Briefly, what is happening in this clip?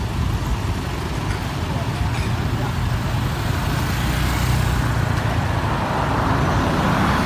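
Engines of police pickup trucks and a utility truck running at low speed in a slow convoy, with street traffic noise and indistinct voices.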